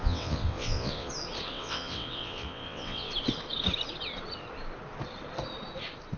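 A songbird singing repeated downward-sweeping chirps and a fast trill, over soft footsteps on a forest path. The sound drops off abruptly near the end.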